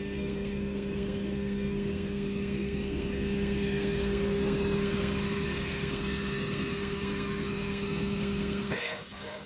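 Fanuc Robodrill CNC mill's spindle and end mill cutting aluminium at high feed in a light adaptive (trochoidal) clearing pass. It gives a steady tone with a hiss of cutting, growing louder about three and a half seconds in, then breaking off abruptly near the end.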